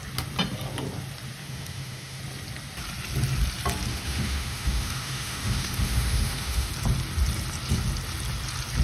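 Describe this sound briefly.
Diced carrots, celery and onions sizzling in olive oil in a stainless steel frying pan, stirred with a wooden spoon that knocks against the pan a few times.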